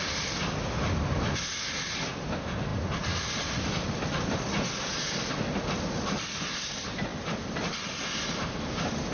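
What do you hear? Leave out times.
Victorian Railways R class 4-6-4 steam locomotive R711 getting its train under way, steam hissing with a slow, even beat of exhaust.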